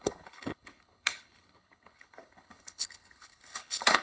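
Toy packaging being wrestled open by hand: plastic and cardboard crinkling and tearing in irregular snaps, with a sharp snap about a second in and a louder rip near the end.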